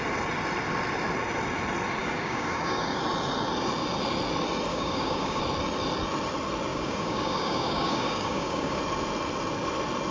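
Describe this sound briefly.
Handheld gas torch burning with a steady hiss close by while it heats an old subframe cradle bushing to melt out its plastic. The tone shifts a little as the flame is moved around the bushing.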